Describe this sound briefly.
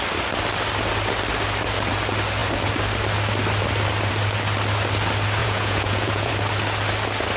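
Steady rain falling, with many individual drops ticking close by, over a steady low hum.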